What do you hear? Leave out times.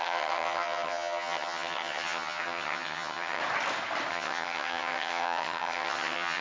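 A group of about twenty people clapping steadily in applause, with a few voices calling out over it.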